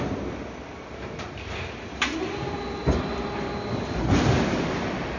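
Roll forming machine and workshop noise: a steady mechanical rumble with a couple of sharp metal knocks and a whine that rises, holds for about two seconds and falls away.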